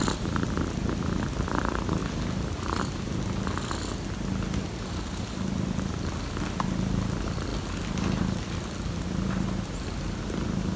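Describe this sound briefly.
Domestic cat purring in slow, even pulses.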